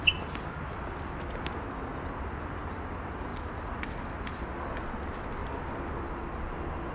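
Outdoor background ambience: a steady low rumble and hiss, with a few faint bird chirps and light clicks scattered through it.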